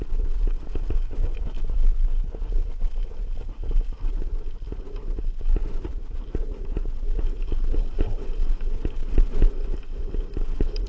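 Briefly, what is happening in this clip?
Mountain bike rolling over a loose gravel track: a dense, irregular rattle and crunch of tyres on stones and the bike-mounted camera shaking, over a steady low rumble.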